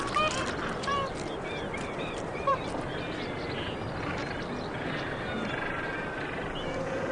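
Ambience of a gentoo penguin colony: many short, high chirping calls over a steady background hiss, with one louder short call about two and a half seconds in.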